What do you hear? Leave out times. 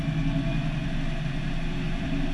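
Cummins NH-180 turbocharged inline-six diesel in an International F-210D dump truck, running steadily while the truck drives along, heard from inside the cab.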